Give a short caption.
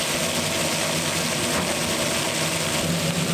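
A steady machine hum over a constant rushing noise.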